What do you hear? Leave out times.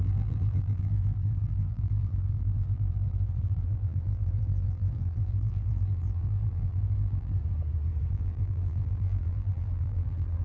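Fox-body Ford 5.0 (302) V8 with an aftermarket cam idling through its full exhaust, with the cam's choppy lope.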